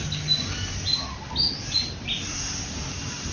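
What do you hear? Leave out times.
Outdoor ambience of small birds chirping in short, high calls scattered over a steady hiss.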